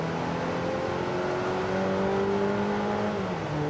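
Jeep Renegade's 2.4-litre naturally aspirated four-cylinder engine heard from inside the cabin while accelerating. Its drone rises steadily in pitch, then drops about three and a half seconds in as the automatic gearbox shifts up.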